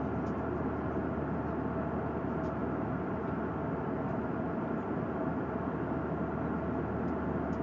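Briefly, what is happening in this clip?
Airliner cabin noise at cruise: a steady rush of engine and airflow sound with a few held tones and occasional faint clicks.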